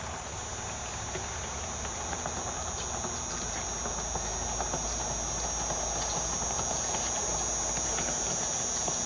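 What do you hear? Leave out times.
Yamaha FX HO Cruiser jet ski running at high speed far out on the water, heard as a steady high buzzing whine over a low rumble.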